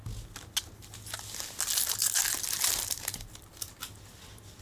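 A foil trading-card pack being torn open and its wrapper crinkled: quick crackling rustles, loudest from about two to three seconds in.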